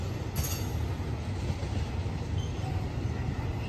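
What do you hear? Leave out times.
Double-stack intermodal freight train's loaded well cars rolling past on the rails, making a steady low rumble.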